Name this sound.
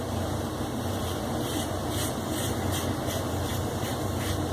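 safety razor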